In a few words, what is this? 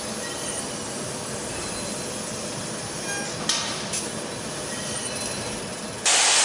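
cutting torch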